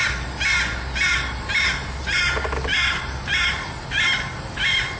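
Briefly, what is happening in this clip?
A red junglefowl hen calling.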